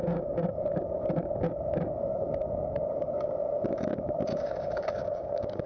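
Riding noise from a moving bicycle: a steady hum with a rattle of clicks and knocks, close together in the first two seconds and sparser after, as the wheels roll off the trestle deck onto the paved trail.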